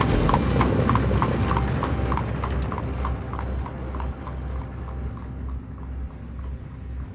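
A horse's hooves clip-clopping at a walk on a paved lane as it pulls a carriage, about three or four strikes a second, fading steadily as the horse and carriage move away.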